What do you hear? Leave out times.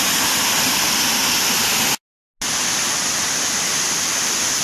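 Waterfall pouring over a rock face, heard close up.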